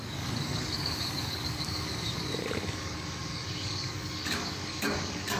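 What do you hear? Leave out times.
Stick (arc) welding on the steel plate of a dump-truck bed.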